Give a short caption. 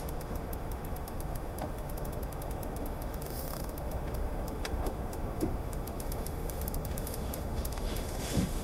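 Fishing reel ticking and clicking while a bass is fought on the rod.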